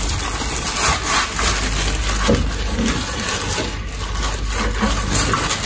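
Loose plastic food-prep gloves crinkling and rustling in irregular bursts as hands work seasoning into a raw spatchcocked chicken.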